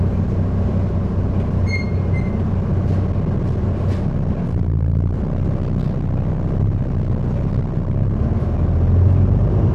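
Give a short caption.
City bus ride with a steady low drone from the bus's engine and road noise.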